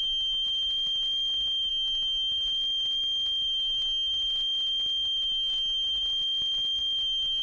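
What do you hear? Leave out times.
Steady test tone of about 3 kHz played from a vinyl test record, the wow-and-flutter test signal used to measure turntable speed variation. It holds one unbroken pitch over faint record surface noise.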